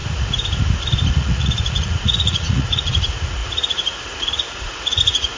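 A small bird calling over and over, short rapid chattering notes about twice a second, faint and high. A low rumble of wind gusting runs through the first half, then dies away.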